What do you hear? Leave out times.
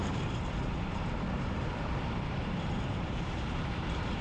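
Rusi 250 motorbike running at road speed, its engine note shifting slowly as it rides, under steady road and wind noise.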